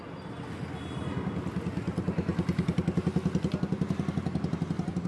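A motorcycle engine running close by with a rapid, even putter. It grows louder from about half a second in, is loudest in the middle, and eases off toward the end, as a bike passing slowly would.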